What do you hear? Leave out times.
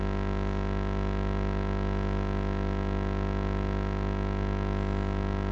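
Steady electrical hum with many overtones over a faint hiss, unchanging throughout.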